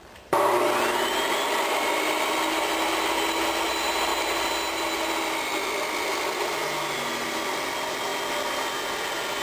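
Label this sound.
chop saw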